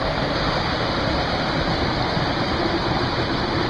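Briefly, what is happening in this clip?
A small creek running steadily over rocks.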